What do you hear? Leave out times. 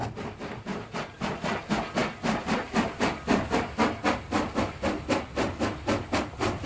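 JS-class steam locomotive working hard, its exhaust beating out a rapid, even chuff.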